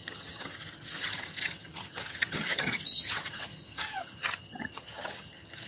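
Thin plastic bag crinkling and rustling in hand, with scattered crunches of footsteps on gravel. A sharp, hissy rustle about two and a half seconds in is the loudest moment.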